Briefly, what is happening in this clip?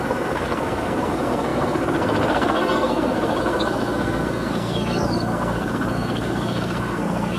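Steady low engine drone.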